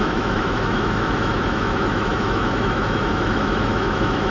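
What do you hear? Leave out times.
Steady idling drone of a parked truck, heard from inside the cab.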